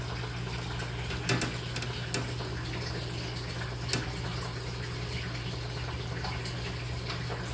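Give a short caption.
Steady running-water noise over a low steady hum.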